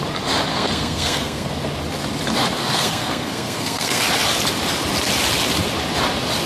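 Dry fallen autumn leaves rustling and crackling as they are kicked through and tossed into the air, with a sharper crunch about four seconds in.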